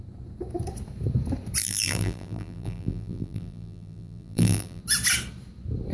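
A tiny puppy scrambling over a plush dog bed: a few short, high squeaks and scratchy rustles, with a knock just before the last pair.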